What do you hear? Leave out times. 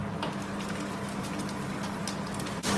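Steady low hum of a fan oven.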